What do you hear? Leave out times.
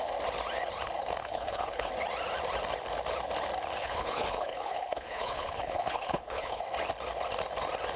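Onboard sound of a radio-controlled off-road buggy lapping a dirt track: steady rattling drivetrain and tyre noise, with a faint motor whine rising and falling as it speeds up and slows.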